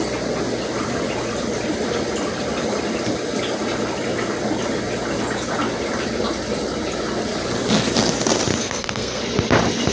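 Steady rush of aquarium water and aeration in a room full of running fish tanks. In the last few seconds, several sharp clicks and knocks.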